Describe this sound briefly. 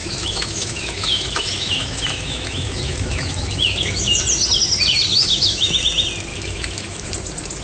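Small birds chirping in repeated bursts of short calls over a steady sizzle of food frying in oil.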